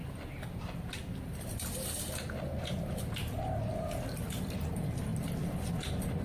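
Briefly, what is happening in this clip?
Hand-eating sounds: fingers squishing and mixing water-soaked rice in a steel bowl, with scattered light clicks against the metal.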